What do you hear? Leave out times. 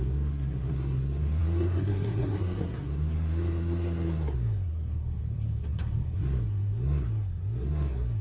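Side-by-side UTV engine revving up and down under throttle while rock crawling.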